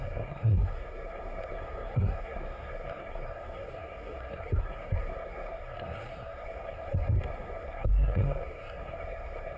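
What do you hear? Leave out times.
Sound picked up by a camera held underwater: a steady hum with several fixed tones, broken by irregular low thumps as water buffets the submerged camera.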